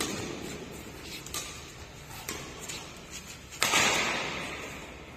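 Badminton rackets striking a shuttlecock during a fast rally in an echoing sports hall. There is a jump smash just after the start, then several lighter hits, and a loud hit about four seconds in that rings on in the hall.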